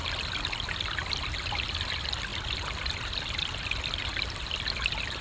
Grybeliai, Lithuania, beavers dam
Underwater microphone under the frozen beavers dam